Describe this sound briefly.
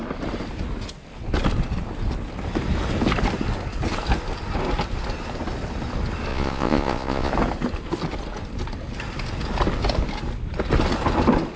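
Enduro mountain bike riding down a rough, steep trail: a continuous rumble of tyres over dirt and rocks, with many rattles and knocks from the bike.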